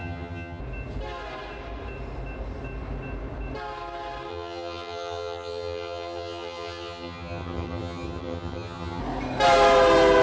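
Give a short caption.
Diesel freight locomotive horn sounding a series of long chord blasts as the train approaches a grade crossing.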